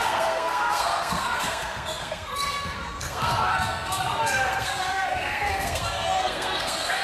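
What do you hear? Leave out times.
A basketball game in a gym: a basketball bouncing on the hardwood court, mixed with steady talking and shouting from players and spectators.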